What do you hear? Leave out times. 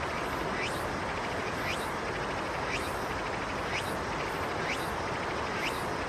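Steady rushing of a river.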